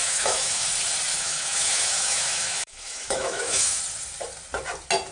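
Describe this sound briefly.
Fried masala sizzling loudly in a steel kadai as added water hits the hot oil.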